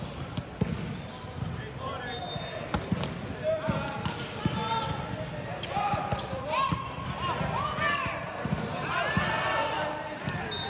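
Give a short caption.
Indoor volleyball game in a large echoing hall: players shouting and calling to each other, the volleyball being hit and bouncing on the court with sharp knocks, and brief high squeaks of shoes on the court floor.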